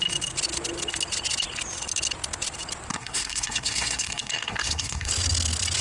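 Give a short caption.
Small metal parts of a drum brake being handled on a workbench: scattered sharp clicks and clinks, with scraping as a tool and a brake shoe work against the steel backing plate.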